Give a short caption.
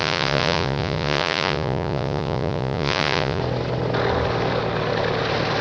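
Airboat engine and air propeller running at speed: a loud, steady drone with a low hum and a rushing hiss that swells briefly a couple of times.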